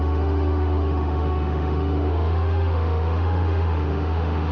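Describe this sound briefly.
Big Bertha, an old crop-spraying truck converted for pulling, running hard under heavy load on a pull.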